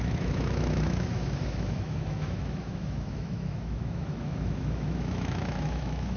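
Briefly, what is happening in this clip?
Go-karts lapping an indoor track: a steady low rumble throughout.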